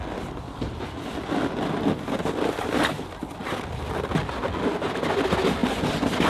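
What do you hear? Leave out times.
Cardboard shipping box and styrofoam packing being handled: a dense run of small scrapes, rustles and crackles as the box is worked off the foam-packed pump.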